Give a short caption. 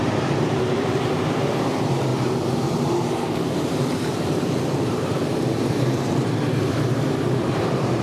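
A field of street stock race cars running hard around a dirt oval: many engines at once blending into one loud, steady drone.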